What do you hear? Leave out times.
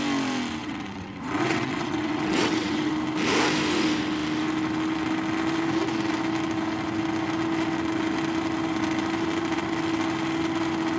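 Super Stock first-generation Chevrolet Camaro drag car's V8 held at steady high revs on the starting line.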